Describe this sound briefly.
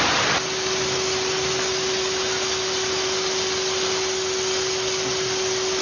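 Vacuum cleaner running steadily through a steam vacuum nozzle, a constant rushing hiss with one steady hum.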